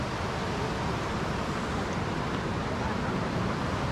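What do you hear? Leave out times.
Steady rush of a waterfall, an even roar of falling water with no breaks.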